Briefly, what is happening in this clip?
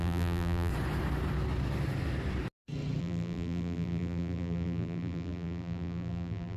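Steady city road traffic with an engine hum underneath.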